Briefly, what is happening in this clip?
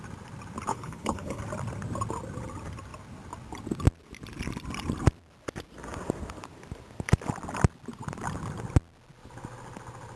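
Water sloshing and gurgling around an underwater camera held below a sailboat's hull on a boat hook, with many sharp knocks and clicks from the camera housing being handled, and abrupt breaks in the sound.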